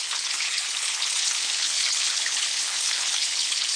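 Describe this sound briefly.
Chicken karaage (floured chicken thigh pieces) deep-frying in hot oil in a frying pan.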